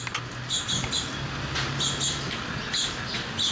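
A small bird chirping: short, high notes in quick runs of two to four, repeated several times. There are a few sharp clicks near the start.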